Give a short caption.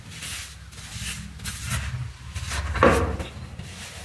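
A trowel and a hand float are being scraped and rubbed over wet cement plaster in a series of short strokes.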